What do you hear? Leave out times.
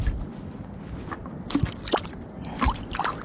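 Close water splashing and sloshing, with scattered sharp splashes and knocks, as a hooked fish thrashes at the surface and a hand reaches in to grab it.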